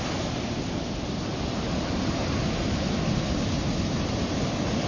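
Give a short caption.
Steady rushing noise of ocean surf breaking, with no distinct crashes.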